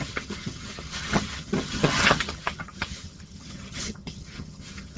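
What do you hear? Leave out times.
Rustling and creaking of a rolled-up self-inflating sleeping pad and camp cot under a kneeling person's weight, with scattered light clicks, as the last air is pressed out of the pad.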